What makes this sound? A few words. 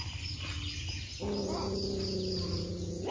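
dog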